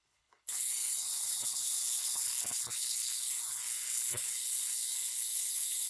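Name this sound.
tattoo machine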